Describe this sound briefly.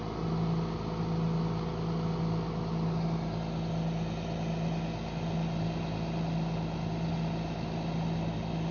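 John Deere self-propelled crop sprayer's diesel engine running at a steady speed as the machine drives slowly, a constant drone that neither rises nor falls.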